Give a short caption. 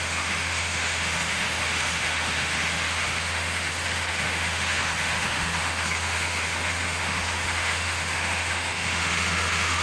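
Diesel engine of a rail track maintenance machine running steadily at work on the ballast.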